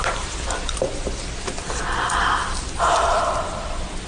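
Close-miked handling of a whole braised pig's trotter in disposable-gloved hands: a few soft clicks, then two rushing noises of about a second each, one straight after the other.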